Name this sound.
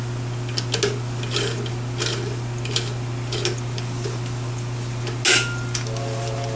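torque screwdriver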